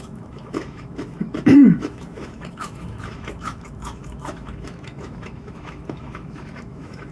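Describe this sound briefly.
Close-miked chewing and biting of sauced bhc Boombastic fried chicken, with many small wet clicks and crunches.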